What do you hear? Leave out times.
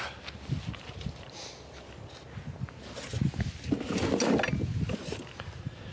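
Footsteps and rustling on a straw-mulched earth path, going away and coming back, with scattered knocks.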